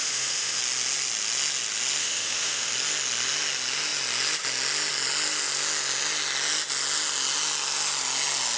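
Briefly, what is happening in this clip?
A Pro Farm pulling tractor's diesel engine runs at full throttle under load, dragging a weight-transfer sled.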